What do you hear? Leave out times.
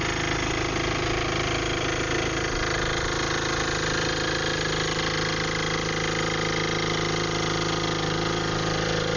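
Aprilia Scarabeo 50 Ditech scooter's air-cooled 50cc two-stroke direct-injection engine idling steadily.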